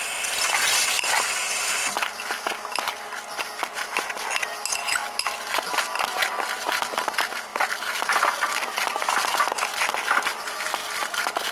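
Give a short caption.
A spoon stirring and scraping a thick ricotta, spinach and egg filling in a glass bowl, with irregular clicks and clinks against the glass.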